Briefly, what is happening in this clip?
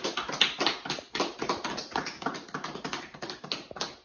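A small group of people clapping steadily after a speech.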